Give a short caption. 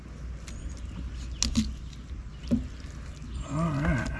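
A fillet knife cutting and scraping along a catfish's ribs on a wooden board, with small handling clicks and knocks.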